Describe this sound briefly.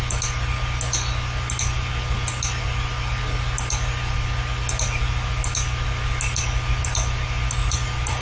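Computer mouse button clicks, two dozen or so, many in close pairs, as word boxes are picked up and dropped one after another. A steady low hum lies underneath.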